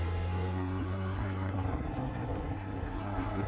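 Four-wheeler (ATV) engine running as the quad drives along, a steady low drone whose pitch shifts slightly early on.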